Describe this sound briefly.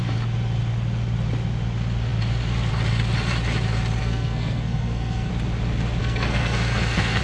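Komatsu PC16 mini excavator's diesel engine running steadily as the machine pushes snow with a front-mounted plow, with stretches of louder scraping and rushing noise from the blade working the snow.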